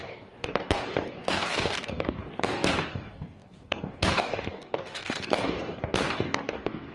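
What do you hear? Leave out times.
Boomer 'Sexy Girl' 200-gram firework cake going off. It starts with a hiss and a few sharp pops.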